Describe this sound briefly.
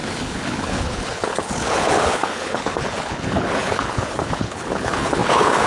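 Wind rushing over the microphone of a camera carried by a downhill skier, together with the hiss and scrape of skis on packed snow.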